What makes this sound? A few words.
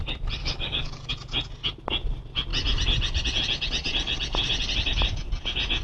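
animal chorus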